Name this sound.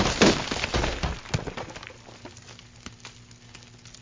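breaking floor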